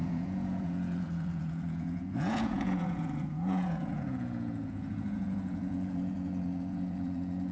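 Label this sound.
car engine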